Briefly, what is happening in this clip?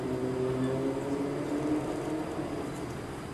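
Steady city traffic noise.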